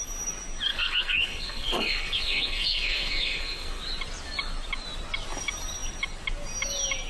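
Wild birds calling: a mix of chirps and quick falling whistles, then a run of short repeated notes at about four a second, with a thin high whistle held in the background at times.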